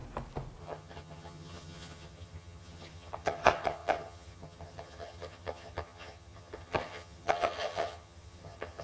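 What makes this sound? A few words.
paintbrush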